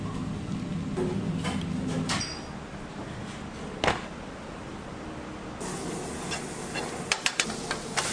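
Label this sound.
frying food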